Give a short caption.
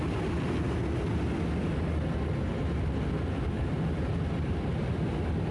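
Ryko Softgloss Maxx rollover car wash machine running over the car, a loud, steady rushing noise with no breaks, heard from inside the car.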